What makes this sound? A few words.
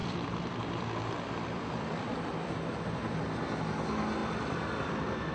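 vehicle engine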